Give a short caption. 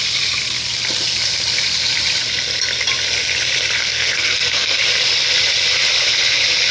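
Whole marinated chicken frying in hot oil in a steel pot, sizzling steadily.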